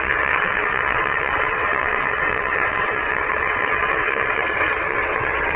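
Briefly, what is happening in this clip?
Shortwave receiver tuned to the 17 or 15 metre amateur voice band, giving a steady static hiss with no station coming through. The hiss is narrow and dull, with no treble, like the audio of a receiver set for voice reception.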